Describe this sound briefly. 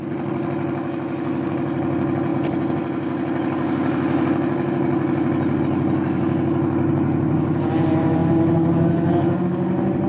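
Car engine idling at a steady pitch.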